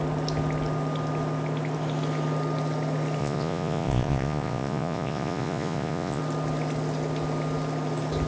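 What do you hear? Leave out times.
Petulla, triangles of curd dough, frying in shallow sunflower oil in a nonstick pan: the oil is bubbling and sizzling with scattered small crackles. A steady low hum runs underneath, and there are a couple of soft knocks as pieces are handled.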